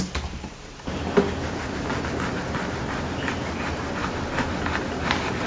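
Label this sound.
keyboard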